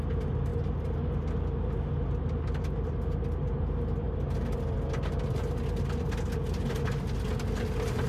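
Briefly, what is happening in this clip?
Inside the cabin of a 2002 Porsche 911 (996.2) Cabriolet with Tiptronic automatic, driving at a steady speed: its 3.6-litre flat-six engine running at an even pitch under steady road and tyre noise.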